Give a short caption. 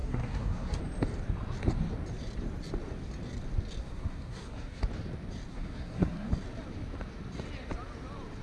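Wind rumbling on an action camera's microphone while riding a bicycle through city traffic, with road and traffic noise underneath and scattered short clicks and knocks from the bike.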